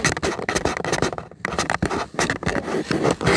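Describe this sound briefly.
Irregular scraping, rubbing and scratching handling noises, broken by many sharp clicks and knocks at uneven intervals.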